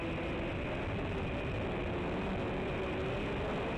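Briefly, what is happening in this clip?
Small FPV racing quadcopter's motors, picked up on board, their pitch rising and falling continually with the throttle through turns, under a loud steady hiss and a constant high tone.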